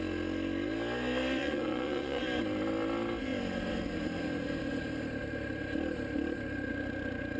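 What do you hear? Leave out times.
Yamaha TTR230 dirt bike's four-stroke single engine heard from onboard, revving up through the gears as it pulls away.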